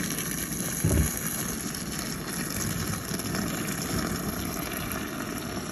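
Hot water pouring in a steady stream from a glass electric kettle into a cooler packed with dried corn husks, a continuous splashing gush. A brief soft bump about half a second in.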